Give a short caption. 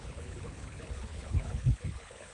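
Wind buffeting the microphone: a steady low rumbling noise.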